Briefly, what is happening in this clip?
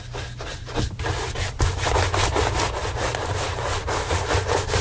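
Wood-backed bristle shoe brushes scrubbed fast back and forth over the leather of tassel loafers, a dense run of many short brush strokes.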